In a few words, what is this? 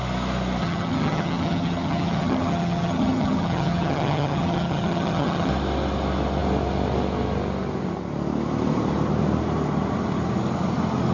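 dump truck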